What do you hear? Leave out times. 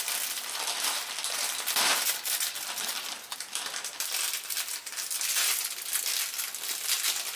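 Plastic wrappers of Red Chef instant noodle packs crinkling continuously as they are torn open and the noodle blocks and seasoning sachets are pulled out.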